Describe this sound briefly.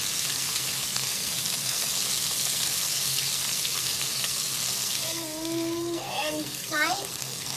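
Breaded chicken tenders deep-frying in hot oil, a steady sizzle as they are turned with a wire spider skimmer.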